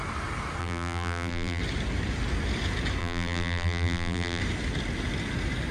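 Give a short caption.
Street ambience: a steady hum of road traffic with wind rumbling on the microphone.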